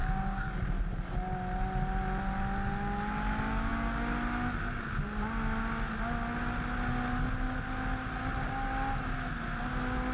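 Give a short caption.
Engine under hard driving.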